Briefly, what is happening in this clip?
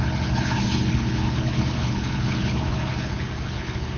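Diesel-electric freight locomotive moving away after passing, its engine a steady low drone under light rail noise, fading slowly.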